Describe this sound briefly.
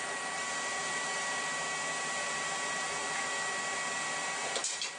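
A steady whirring of a motor-driven fan or blower with a constant high whine.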